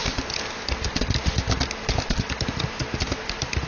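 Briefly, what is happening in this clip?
Typing on a computer keyboard.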